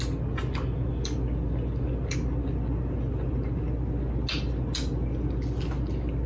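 Close-miked chewing of a taco with a baked-cheese shell: scattered short mouth clicks, with two sharper, louder clicks about four and a half and five seconds in.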